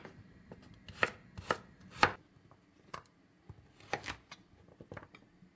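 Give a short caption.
Kitchen knife cutting raw potato and carrots on a wooden cutting board: irregular sharp knocks of the blade striking the board.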